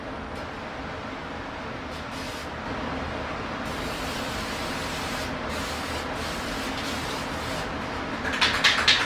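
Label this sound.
paintbrush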